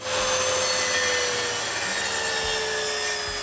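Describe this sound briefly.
Parkside electric circular saw cutting through a plywood board.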